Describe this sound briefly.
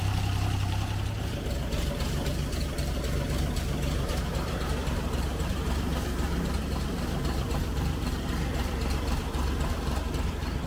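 ZIL-164 truck's six-cylinder petrol engine running with a steady low rumble.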